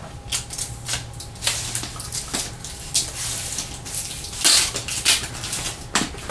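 Handling noise from unpacking gear: light rustles and taps as a boom pole is handled and extended, with a sharp click a little past halfway and a couple of smaller knocks after it.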